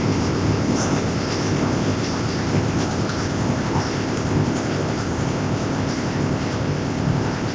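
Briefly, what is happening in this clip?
Container freight train passing close by.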